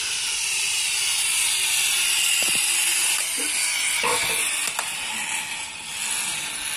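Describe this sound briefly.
Zip line trolley's pulley wheels running along the steel cable as a rider slides down.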